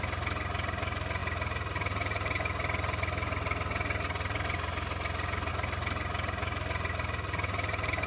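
Steady, unbroken engine idling sound with a low hum, going with a toy farm tractor towing a trailer.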